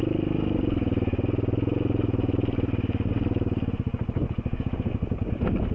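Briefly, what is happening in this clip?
Enduro motorcycle engine running at varying revs as the bike is ridden over rough, rocky ground.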